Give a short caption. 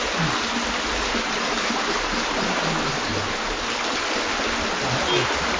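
Small waterfall pouring into a shallow rocky pool: a steady, even rush and splash of falling water.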